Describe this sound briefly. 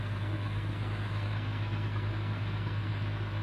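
Rail motor 402's twin 6-71 diesel engines idling with a steady low hum.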